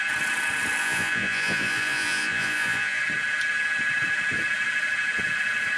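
Wood lathe running with a steady high whine while a turning gouge cuts a spinning, uneven wooden blank, giving a hissing scrape through about the first half. The cutting then stops and the lathe runs on.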